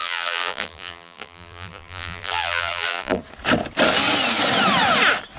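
Cordless impact driver spinning out the 10 mm bolts of an air filter box cover: three loud runs, the last the longest, each falling in pitch.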